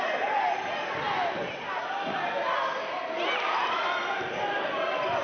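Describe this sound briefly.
Basketball being dribbled on a hardwood gym court, with a crowd and players' voices carrying through the large, echoing gym.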